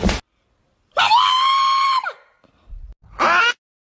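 A harsh, noisy screech cuts off about half a second in, followed by a loud high-pitched scream held steady for about a second that drops in pitch as it ends. A second, shorter scream comes near the end.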